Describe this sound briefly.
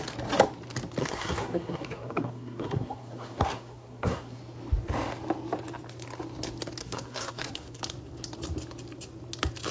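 Foil trading-card pack wrappers crinkling as packs are pulled from a blaster box and handled.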